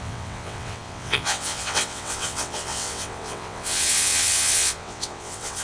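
A stiff brush scrubbing the inside of a corroded aluminium bicycle bottom bracket shell in quick rasping strokes, to clean out the corrosion. About four seconds in, a hiss of spray lasts about a second, then the scrubbing goes on.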